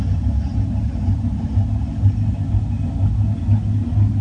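Loaded Norfolk Southern coal hopper cars rolling past: a steady low rumble of steel wheels on the rails, swelling slightly and unevenly.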